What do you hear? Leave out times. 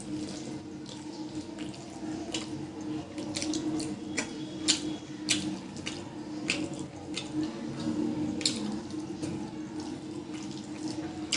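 Wet chewing and lip-smacking of a person eating rice and chicken curry by hand, with the squish of fingers mixing the rice on the plate: many short, sharp wet clicks over a steady low hum.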